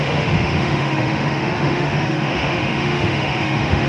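An engine running steadily with a low, even hum under some rushing noise.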